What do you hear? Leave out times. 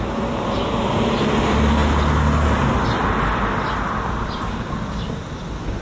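A car driving past on the adjacent street.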